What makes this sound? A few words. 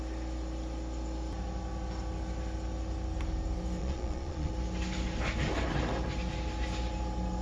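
electrical hum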